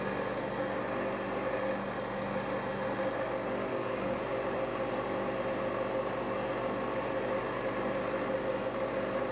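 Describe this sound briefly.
Milling machine running at high spindle speed with a small drill bit drilling into brass: a steady machine hum with several constant tones that does not change.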